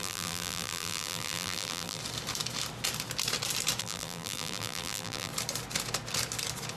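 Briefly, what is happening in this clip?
Instant oatmeal packets crinkling and rustling in the hands as they are torn open and emptied, with dry oats pouring into a glass blender jar, a steady run of crackles and rustles.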